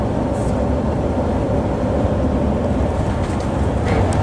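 Inside a tour coach driving on a highway: a steady low rumble of engine and road noise.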